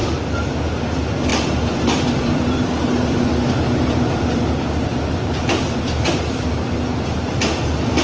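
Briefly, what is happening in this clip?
Passenger coaches of an express train rolling slowly past on the rails with a steady rumble.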